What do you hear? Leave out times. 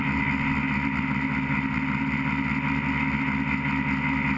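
Electric motors and propellers of an FPV tricopter running steadily in flight, heard from the camera mounted on the aircraft.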